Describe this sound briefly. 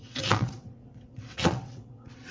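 Kitchen knife chopping green onion and onion on a wooden cutting board.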